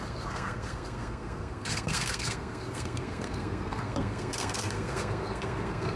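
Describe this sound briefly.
Busy street ambience: steady traffic noise with indistinct voices and scattered sharp clicks.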